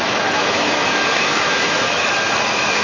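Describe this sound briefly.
CNC wood-turning lathe running, cutting a baluster blank: a steady, loud machine noise with a faint steady whine.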